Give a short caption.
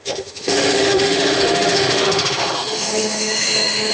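Wood lathe turning a square leg blank while a gouge knocks off its corners to rough it round: a dense chattering scrape of the tool cutting the wood over the lathe's steady hum.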